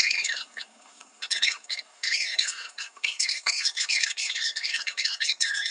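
Sped-up voices of two girls talking: their speech is pitched up into quick, high, squeaky chattering, in short spurts with gaps between.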